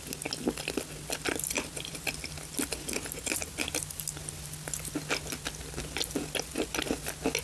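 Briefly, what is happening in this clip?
Close-miked chewing and biting of thick clay paste: dense wet mouth clicks and small crunches. A metal spoon scoops the paste from a glass bowl, under a low steady hum.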